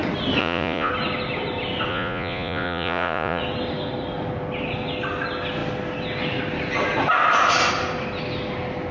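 Chickens calling, an Aseel rooster and a hen, with one loud squawk about seven seconds in, over a faint steady hum.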